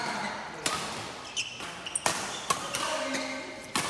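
Badminton rally: rackets striking the shuttlecock, four or five sharp hits at uneven intervals.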